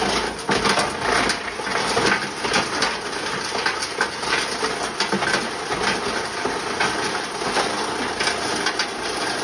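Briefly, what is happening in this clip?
A 15 hp multi-material grinder running steadily while cow horns are fed in. Its hum is broken by a dense, irregular stream of sharp cracks and rattles as the horns are smashed down to fit through its 6 mm screen.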